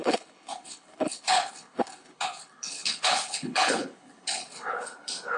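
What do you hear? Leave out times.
A small tool clicking and scraping against a small ceramic cup while stirring clay-based engobe (slip), in an irregular run of sharp taps.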